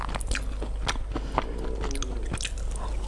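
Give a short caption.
Close-miked bites into and chewing of a dark rice sausage: wet chewing with many quick mouth clicks and smacks.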